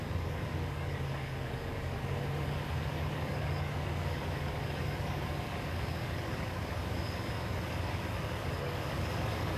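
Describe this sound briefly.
Diesel semi truck engine running at low speed, heard from inside the cab, with road and cab noise; the engine note steps up and down a few times as the truck moves.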